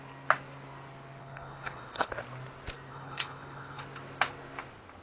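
About ten sharp clicks and light taps, spaced irregularly, from hands working a motorcycle's ignition switch and engine parts, over a steady low hum.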